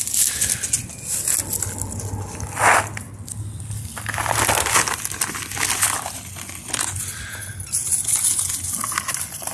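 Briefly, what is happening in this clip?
Irregular crinkling and rustling that comes and goes.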